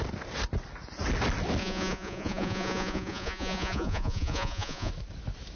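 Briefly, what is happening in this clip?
Rustling, knocks and thumps of equipment being handled close to the microphone, with indistinct voices.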